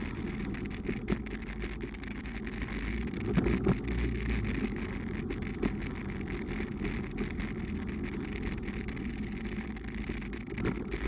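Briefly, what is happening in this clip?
Bumoto Regnum motorcycle under way: steady engine and riding noise, heaviest in the low end, swelling louder several times.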